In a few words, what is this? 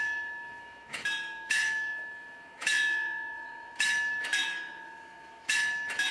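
level crossing bell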